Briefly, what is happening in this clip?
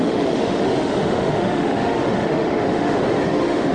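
New York City subway train running past the platform on the next track.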